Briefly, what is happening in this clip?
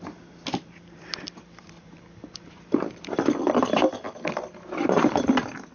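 A kitten scrabbling and clawing inside a cardboard box, with scratching and rustling against the cardboard.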